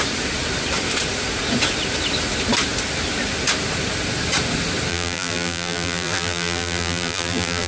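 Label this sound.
shovel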